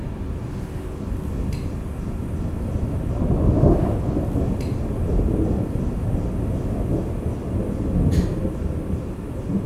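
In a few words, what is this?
rumble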